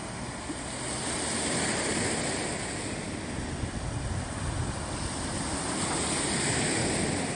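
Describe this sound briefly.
Lake waves washing in.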